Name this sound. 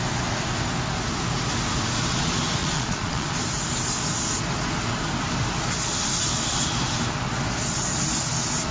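spray gun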